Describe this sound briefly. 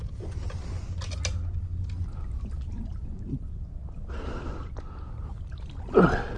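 Water sloshing and splashing around a wader's legs while wading through shallow creek water.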